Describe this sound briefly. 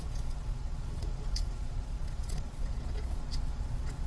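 Scattered light clicks and ticks of small screws being handled and fitted into the mounting holes of a laptop LCD panel's frame.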